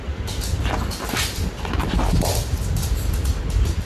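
A Pomeranian giving a few short barks, the loudest about two and a half seconds in.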